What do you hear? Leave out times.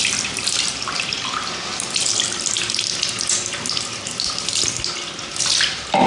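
Water poured from a plastic jug splashing and dripping over a wet, shampooed kitten in a washbasin, in uneven splashes and trickles.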